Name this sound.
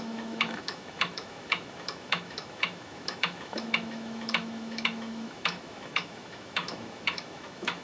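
wall clock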